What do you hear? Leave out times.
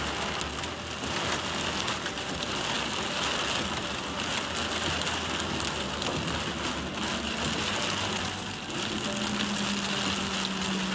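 Heavy rain pelting a moving car, heard from inside the cabin, with the car's engine and tyres on the flooded road underneath.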